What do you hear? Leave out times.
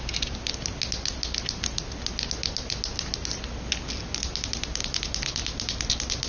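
Two clear plastic pens tapped and rubbed against each other close to the microphone: clusters of quick, light clicks and scratchy taps, with short pauses between the clusters.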